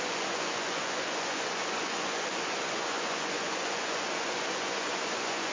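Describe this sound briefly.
Waterfall cascading over tiered rock ledges, a steady, unbroken rush of falling water.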